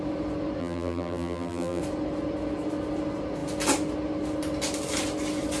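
Scissors cutting a bath bomb's wrapper: one sharp snip about three and a half seconds in, then a run of small crackling clicks over the next two seconds, over a steady low hum.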